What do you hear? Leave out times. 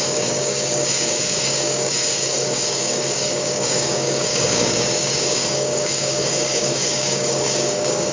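Stick-welding arc from a nickel rod on cast iron, crackling and hissing steadily over a low hum.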